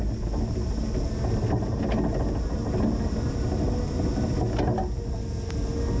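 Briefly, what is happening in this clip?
Linde H20 EVO forklift running steadily as it plows snow, with irregular rattles and knocks from the machine and its plow.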